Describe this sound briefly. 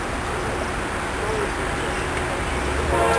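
Low rumble of an approaching train.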